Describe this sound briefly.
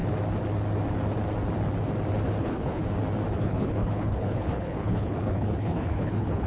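AutoGyro MTOsport gyroplane in cruising flight: steady engine and pusher-propeller drone under rushing wind noise.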